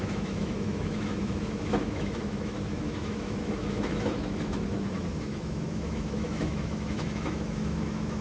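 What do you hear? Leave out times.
Mercedes-Benz OM 906 LA inline-six diesel of a Mercedes-Benz O500U city bus, heard from inside the cabin near the rear-mounted engine, running under way with its pitch stepping up and down as it goes.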